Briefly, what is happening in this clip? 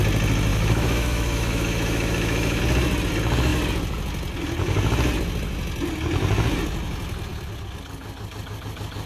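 Agria 4900 compact tractor engine idling.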